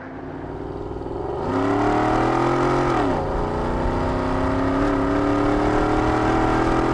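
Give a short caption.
Ford F-150 5.0-litre V8 through a Corsa 3-inch Sport side-exit cat-back exhaust with twin polished tips.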